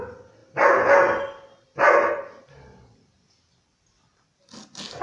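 German Shepherd dog barking: loud barks about a second apart, a pause, then another bark starting near the end.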